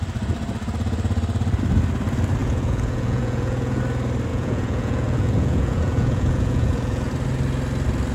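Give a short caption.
Farm vehicle's engine idling.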